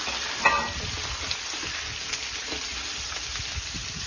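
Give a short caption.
Pork ribs, chicken and rabbit sizzling steadily in oil in a paella pan while being stirred.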